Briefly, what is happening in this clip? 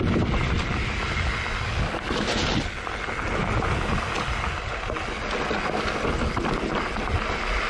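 Wind rushing over the microphone with a steady rumble, broken by frequent rattling knocks from a bike riding fast over rough enduro trail.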